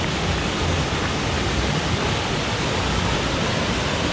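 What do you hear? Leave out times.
Loud, steady rush of white water tumbling over boulders in a stream cascade below a waterfall.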